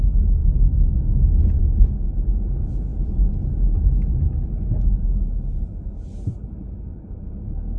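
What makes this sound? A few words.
car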